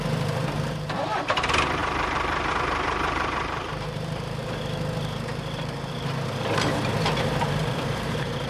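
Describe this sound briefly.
Small electric motors and gear trains of a homemade model excavator whirring steadily. The tone changes a few times as different motions start and stop.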